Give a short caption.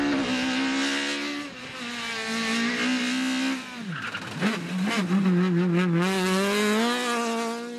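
Peugeot 306 Maxi Kit Car's high-revving two-litre four-cylinder rally engine driven hard on a special stage over several passes. The revs climb and fall sharply again and again with quick gear changes and lifts off the throttle.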